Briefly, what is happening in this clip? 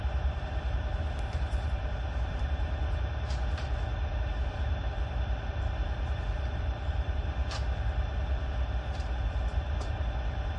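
Steady low rumble and hum of a tanker's onboard machinery running without change, with a few faint ticks.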